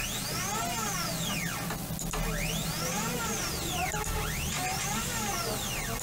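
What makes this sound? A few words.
stepper motor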